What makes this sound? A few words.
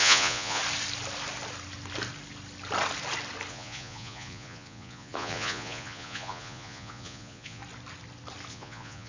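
swimming pool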